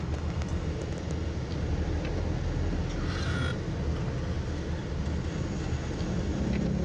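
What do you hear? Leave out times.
Steady engine and road rumble heard from inside a vehicle's cabin while driving on a wet road.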